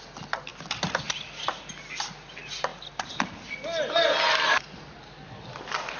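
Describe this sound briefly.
Table tennis ball clicking back and forth between bats and table during fast rallies.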